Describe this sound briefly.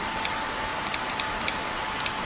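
Computer mouse clicking: about a dozen faint, sharp clicks at irregular intervals, some in quick pairs, over a faint steady high hum.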